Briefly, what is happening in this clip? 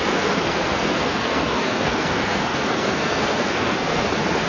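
Small waterfall pouring into a rocky pool.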